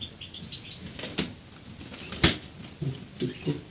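Eurasian sparrowhawk flapping its wings in short flurries as it balances on the hand and glove, with a few short high chirps in the first second and a half. A single sharp click about two and a half seconds in is the loudest sound.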